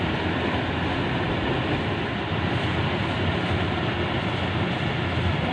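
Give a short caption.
Rice combine harvester running as it harvests, its engine and threshing machinery making a steady, dense mechanical din.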